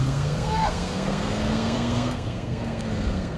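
Four-wheel-drive SUV's engine revving as the vehicle drives away across sand: its note rises steadily for nearly three seconds, then drops and fades near the end.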